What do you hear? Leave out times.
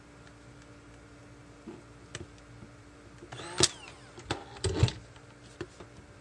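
Stick blender's metal shaft stirring thick, cooking hot-process soap batter in a slow-cooker crock, making quick clacks and squelches.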